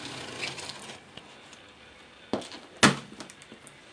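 Packing tape being scraped and pulled off a cardboard shipping box, a rasping, crinkling noise, then a click and a louder sharp snap about three seconds in as the tape or cardboard gives way.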